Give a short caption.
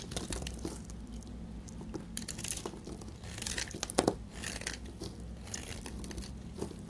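Snap-off utility knife blade shaving a bar of dried-out soap.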